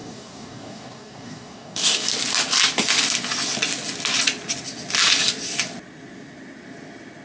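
Crisp rustling and crinkling of something being handled, starting about one and a half seconds in and lasting about four seconds, loudest in two spells.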